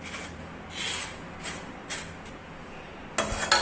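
Steel spoon scraping mashed boiled potato off the underside of a wire-mesh flour sieve: a few soft rasping strokes, then two louder metallic scrapes near the end.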